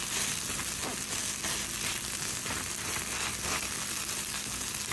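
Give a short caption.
Egg mixture sizzling and crackling in a nonstick frying pan cooked without oil, over a steady low hum.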